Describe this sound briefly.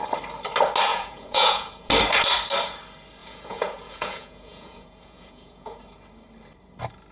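Water poured from a plastic bottle through a funnel into a dishwasher's salt reservoir for its first filling.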